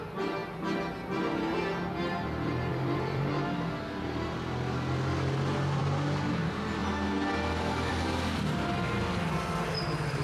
A pesar del clima enrarecido, los primeros días de la cuarentena venían acompañados de una especie de encanto popular. Diariamente, a eso de las 20hs, un vecino tocaba el bandoneón en su balcón. El sonido alcazaba a varias cuadras y sus habitantes/espectadores concurrían desde sus balcones/palcos. El espacio urbano se disponía momentáneamente como un recinto de espectáculos.
Comuna, Argentina, 21 March 2020